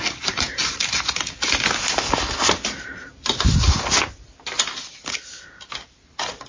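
Paper banknotes rustling and crinkling as they are handled and shuffled, with light irregular crackles throughout and a soft thump about four seconds in.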